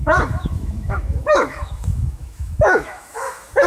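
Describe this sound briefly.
Adult Great Danes barking, a string of about ten separate barks.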